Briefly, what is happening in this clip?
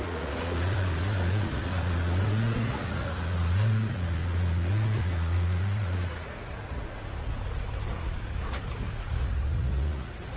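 A modified off-road 4x4's engine revving up and down in low gear as it crawls over boulders in a rocky stream bed, the pitch rising and falling again and again, with the hiss of the stream's rushing water behind.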